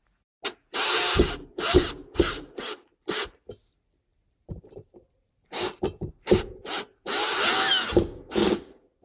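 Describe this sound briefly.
Power drill driving the mounting screws of a Rockford Fosgate P2 12-inch subwoofer into its enclosure, in repeated short bursts with pauses between them. The motor's pitch rises and falls within the longer runs.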